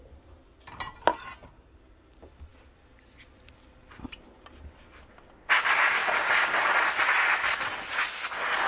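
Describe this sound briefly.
Metal power-supply chassis and hand tools being handled on a rubber work mat: a series of sharp clicks and knocks.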